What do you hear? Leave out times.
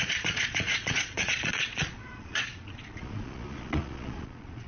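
A prop knife tapped rapidly on a leather-covered ottoman between the spread fingers of a hand, in the knife-between-fingers game.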